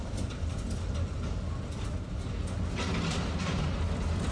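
Small narrow-gauge industrial locomotive's engine running with a steady low throb, with light clicks over it. About three seconds in, a louder rush of noise comes in on top.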